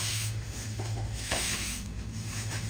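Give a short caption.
Broom sweeping a wet concrete floor.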